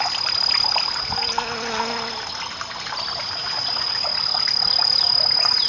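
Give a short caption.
Water trickling and splashing in a small tiered garden fountain, an irregular patter throughout.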